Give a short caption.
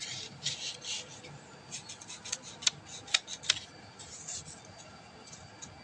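Hands handling a plywood toy gun: faint scrapes and rubbing of wood.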